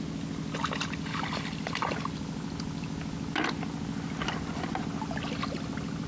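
Hands splashing and rummaging in shallow rice-field water while snails are picked, with a few sharp knocks as they are dropped into a plastic bucket, the loudest about three and a half seconds in. A steady low hum runs underneath.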